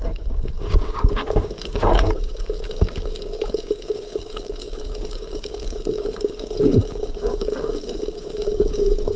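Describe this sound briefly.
Water gurgling and sloshing.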